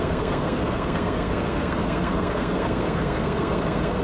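Freightliner semi tractor's diesel engine idling with a steady rumble.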